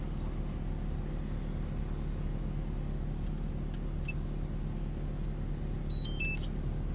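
Kobelco SK260LC crawler excavator's diesel engine running at a steady speed while its bucket digs into a dirt pile.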